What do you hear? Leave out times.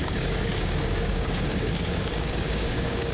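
Open army-style jeep driving steadily over a dirt track: engine and tyre noise mixed with wind buffeting the microphone.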